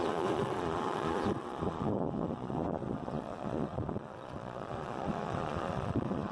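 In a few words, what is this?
car engine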